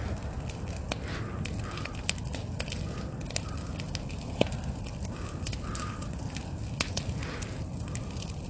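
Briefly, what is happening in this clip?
Burning brush pile crackling, with sharp pops and snaps scattered through it over a low steady rumble. Faint short animal calls repeat in the background.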